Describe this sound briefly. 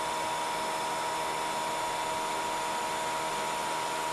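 CNC Bridgeport milling machine cutting stacked 1/16-inch aluminum sheet with an end mill: a steady spindle whine over a continuous hiss from the cutting and the mist-coolant nozzle.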